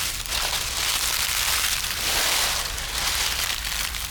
river Drava paths, Melje - autumn carpet
dry poplar leaves, steps